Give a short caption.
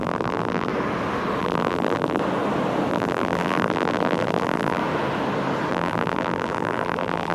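Steady highway traffic on a bridge: cars passing one after another, with tyre and engine noise that swells as each goes by.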